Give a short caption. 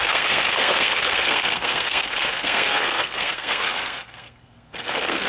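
Aluminium foil and parchment paper being crinkled and pressed around a metal roasting pan, in several bursts of rustling.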